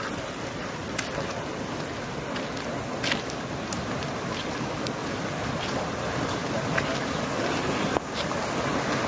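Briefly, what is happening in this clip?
Steady rain falling, an even hiss with scattered sharp ticks, growing slightly louder.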